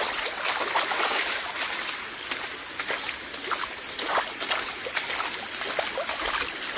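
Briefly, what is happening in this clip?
Waterfall water rushing and splashing close to the microphone, a loud steady hiss with many small splashes.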